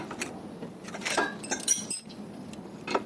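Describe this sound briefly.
Socket ratchet clicking in runs of short, sharp clicks as it is swung back and forth, undoing the 17 mm bolt on the ball joint of a car's front suspension.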